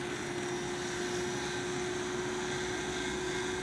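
Spinning gyro flywheel of a SkyRC Super Rider SR4 RC motorcycle, running up to speed with the bike held stationary: a steady whine at one pitch over a hiss, like a turbine.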